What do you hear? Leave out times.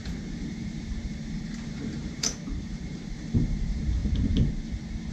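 Hand wrench working on an engine's idler pulley bolt.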